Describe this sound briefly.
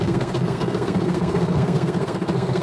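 CNY portable computerised embroidery machine stitching at speed, a steady rapid needle-and-hoop rattle.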